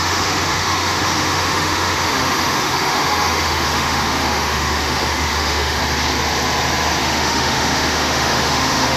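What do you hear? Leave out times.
Heavy diesel machinery of a Shantui DH bulldozer and a dump truck running steadily at work.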